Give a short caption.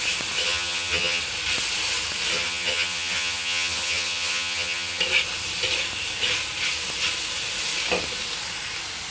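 Beef slices and minced garlic sizzling in a hot wok while a metal slotted spatula scrapes and turns them, the scraping coming in quick runs of strokes.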